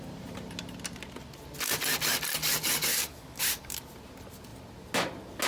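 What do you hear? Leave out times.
Cordless impact driver with a socket on an extension hammering in several short bursts as it backs out the 12 mm intake manifold bolts on a Suzuki four-cylinder outboard. Single sharp clicks and knocks fall between the bursts.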